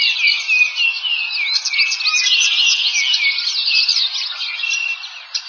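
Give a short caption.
A dense chorus of many songbirds chirping and trilling at once, high-pitched and continuous, with no low sounds beneath it.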